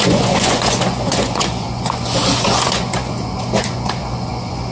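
Plastic wrapping and bubble wrap crinkling and rustling in irregular bursts, with scattered small clicks, thinning out toward the end.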